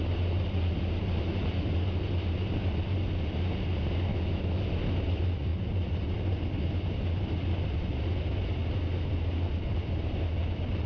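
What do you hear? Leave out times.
Spec Miata race car's four-cylinder engine running at steady revs, heard from an onboard camera as a low, even drone with little change in pitch, mixed with wind and road noise.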